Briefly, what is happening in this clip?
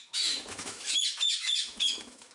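Indian ringneck parakeets calling in repeated bursts of short, rapid, high squawks.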